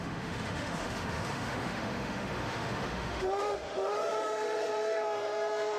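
A passing passenger train running on the rails, then its whistle sounds: a short blast and, after a brief break, a long blast of nearly three seconds, several tones at once.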